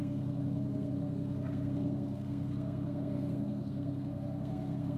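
Boat engine running steadily in a low, even drone with no change in speed.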